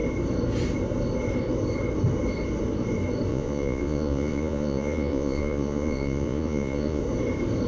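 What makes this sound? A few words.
hum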